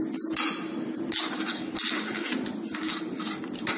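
Hand pressing and patting soft chapati-style dough in a bowl to spread a spoonful of oil over it, a string of soft pats and dabs every half second or so, over a faint steady hum.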